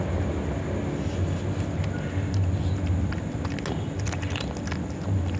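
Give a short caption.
A cat chewing dry kibble, with irregular sharp crunches as it bites the pieces. A steady low hum runs underneath.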